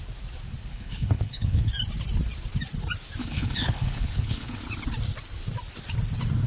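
African wild dogs giving short high-pitched chirping calls, most of them in the first half, over a steady low rumble.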